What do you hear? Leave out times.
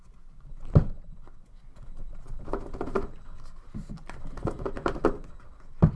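Hands working the tight-fitting lid off a cardboard tablet box: a couple of knocks.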